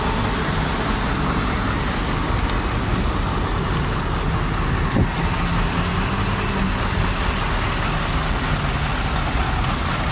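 Heavy diesel truck engine idling steadily, with a single short knock about four and a half seconds in.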